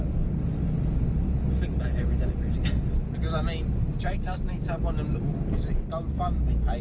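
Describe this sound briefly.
Steady low rumble of engine and road noise inside a moving car's cabin, under ongoing conversation.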